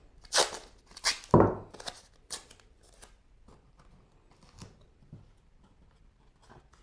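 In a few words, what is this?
adhesive tape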